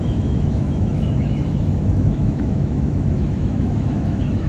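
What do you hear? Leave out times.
Steady low rumble of outdoor urban background noise, with a few faint high chirps.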